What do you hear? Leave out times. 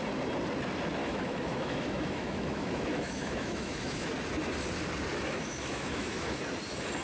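A freight train's cars (covered hoppers, boxcars and gondolas) rolling past on a curve: steady rumble of steel wheels on rail with clicking over the rail joints.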